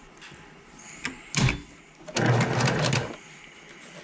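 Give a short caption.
Electric domestic sewing machine stitching seams through quilt fabric in runs.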